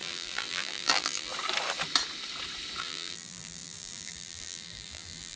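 Prawns frying in garlic butter in a pan: a faint sizzle with a few light clicks, which drops away a little past halfway, leaving a quieter steady hiss.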